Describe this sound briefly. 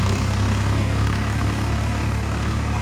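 Swaraj four-wheel-drive tractor's diesel engine running under load while pulling a chickpea planter through tilled soil.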